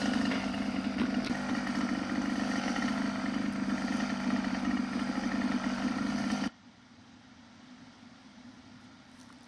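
Small engine idling steadily, then cutting off abruptly about six and a half seconds in.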